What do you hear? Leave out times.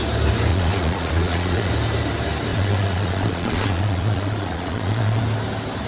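Diesel engine of a Wright Eclipse SchoolRun bus droning steadily inside the cabin as the bus drives, with a faint high whine that glides up and back down.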